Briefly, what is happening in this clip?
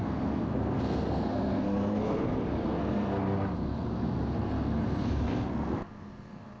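Diesel engine of the Talbot railcar T44 running loudly inside the cab as the railcar rolls through the station, with a thin high whine coming and going.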